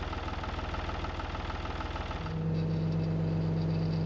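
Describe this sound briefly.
Ford 555 backhoe's four-cylinder diesel engine running at idle.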